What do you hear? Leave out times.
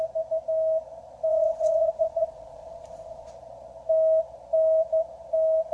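Morse code (CW) received on a QRP Labs QCX transceiver: a single steady tone keyed on and off in dots and dashes. This is the other station's reply to an answered CQ, which the radio decodes as 'TNX FER CALL'.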